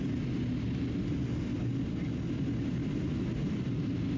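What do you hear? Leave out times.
Steady cabin noise of a Boeing 737-700 in descent, heard from a window seat: a constant low rumble of airflow and CFM56 engines with a hum running through it.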